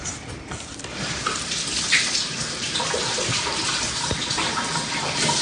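Water from a tap running steadily into a sink, starting about a second in.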